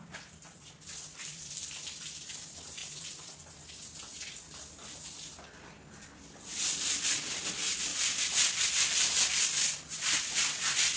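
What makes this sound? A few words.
broom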